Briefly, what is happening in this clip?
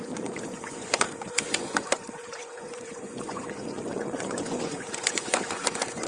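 Sea water sloshing and lapping against a fishing kayak's hull, swelling and fading, with a faint steady hum underneath and scattered short clicks and knocks from handling gear and the fish.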